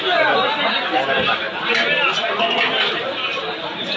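Several people talking at once in a busy market: overlapping chatter, with one sharp click about two seconds in.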